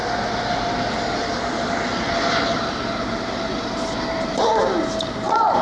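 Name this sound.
tennis rally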